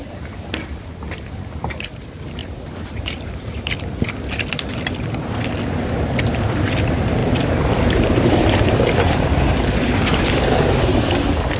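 Low rumbling outdoor noise on a handheld phone microphone while walking, with scattered light clicks of footsteps. The rumble swells louder in the second half.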